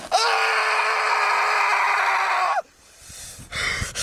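A man's long, anguished scream, held at one steady pitch for about two and a half seconds, then cut off abruptly; a sharp breath follows near the end.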